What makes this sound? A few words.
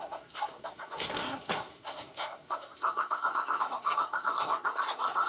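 chukar partridge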